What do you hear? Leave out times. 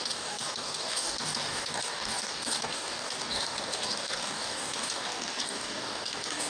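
Long LGB garden-railway freight train rolling along its track: a dense, irregular clicking and rattling of the wagons' wheels and couplings that runs on without a break.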